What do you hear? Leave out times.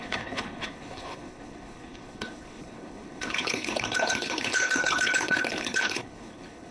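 Food-prep sounds: a chef's knife chopping garlic on a wooden cutting board in a long run of quick light knocks, with separate clicks and clinks of utensils against a glass measuring cup.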